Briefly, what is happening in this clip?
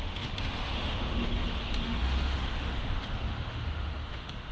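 Wind rumbling on the microphone outdoors.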